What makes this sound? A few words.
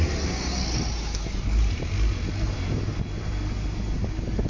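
vehicle engine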